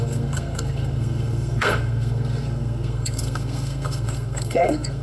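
Kitchenware sounds as chopped green onions are tipped from a small glass bowl into a stainless-steel pot of mashed potatoes: faint light taps and one sharp clink about one and a half seconds in, over a steady low hum.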